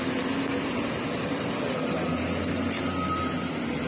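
Heavy diesel flatbed truck engine running close by, a steady low drone, with a sharp click about three seconds in.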